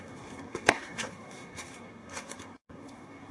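A low, steady background hum with one sharp click about a second in and a couple of fainter ticks after it. The sound cuts out to complete silence twice, briefly.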